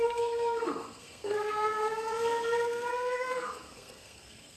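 A woman's long, held scream, twice, each about two seconds at a steady pitch and dropping off in a downward slide at the end: playful screaming, not distress.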